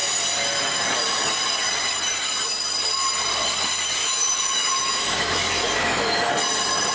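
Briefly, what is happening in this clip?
First Hull Trains Class 180 diesel multiple unit moving slowly along the platform, its diesel engines running under a steady, high-pitched whine.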